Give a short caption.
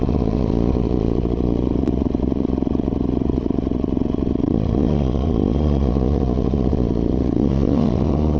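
Yamaha YZ250F dirt bike's single-cylinder four-stroke engine running under the rider, heard from the on-board camera.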